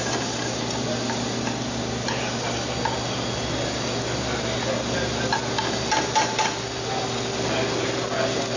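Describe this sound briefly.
Sable fish (black cod) fillets and long beans, enoki mushrooms and scallions frying in a hot sauté pan, a steady sizzle, with a steady low hum underneath.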